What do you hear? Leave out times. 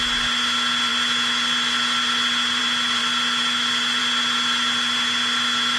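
Steady whine of a hovering camera drone's motors and propellers, holding one pitch with no change in speed.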